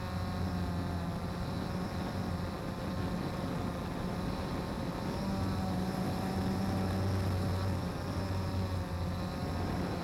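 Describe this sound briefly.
Camera drone's electric motors and propellers humming, heard from the aircraft's own camera. The pitch wavers up and down as the motor speeds change.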